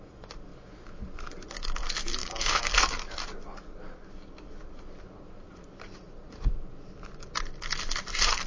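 A foil trading-card pack wrapper being torn open and crinkled by hand, in two bursts: one about one and a half seconds in and one near the end. Between them, about six and a half seconds in, comes a short thump.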